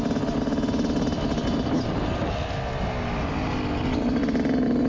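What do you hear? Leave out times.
Yamaha YZ125 two-stroke dirt bike engine revving up and falling back again and again as it accelerates and shifts.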